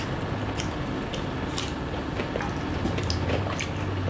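Eating sounds: chewing with many small wet clicks and smacks as paratha and mutton liver curry are eaten by hand, over a low steady hum that grows a little louder near the end.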